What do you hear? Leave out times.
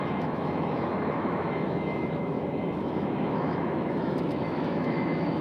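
EA-18G Growler's twin General Electric F414 turbofan engines running at taxi power: a steady jet rumble with a thin high whine, growing slightly louder.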